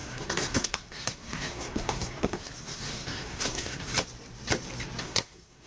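Cardboard box being opened and unpacked by hand: flaps and packing pieces rustling and scraping, with many short clicks and knocks.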